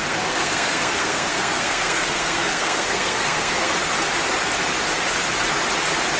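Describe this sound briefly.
Water cascading down a man-made natural-rock waterfall and splashing into a swimming pool: a steady, unbroken rush of falling water.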